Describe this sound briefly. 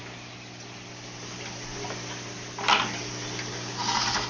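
Reef aquarium equipment running: a steady electrical pump hum under the rush and trickle of circulating water.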